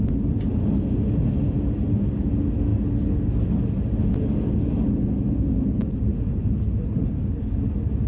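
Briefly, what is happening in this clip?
Passenger train running along the track, heard from inside the carriage: a steady low rumble and hum from the wheels and running gear, with a few sharp clicks.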